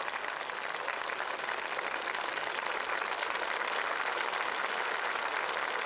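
A crowd applauding, a steady dense clapping throughout.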